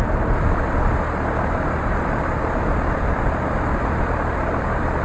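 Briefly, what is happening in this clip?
2010 Tempstar 3-ton heat pump outdoor unit running.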